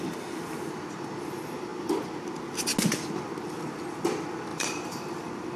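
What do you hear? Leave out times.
Baseballs being batted and striking the cage: five loud, sharp cracks at uneven intervals, with fainter knocks between them.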